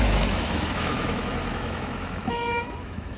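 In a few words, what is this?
car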